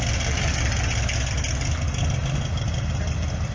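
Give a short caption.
Chevrolet Corvette C3's V8 engine, breathing through side-pipe exhausts, running and being revved.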